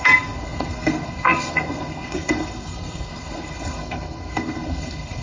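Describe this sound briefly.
A steel ladle stirring fried tiger prawns into simmering curry gravy in a kadai.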